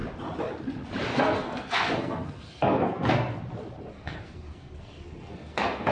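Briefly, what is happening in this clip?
Click-lock wooden floor planks being laid.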